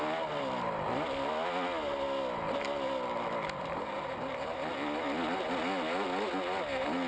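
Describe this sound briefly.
Honda 250 four-stroke single-cylinder motocross engine, heard close up from a handlebar-mounted camera. It revs up and drops back over and over as the bike is ridden hard around the track.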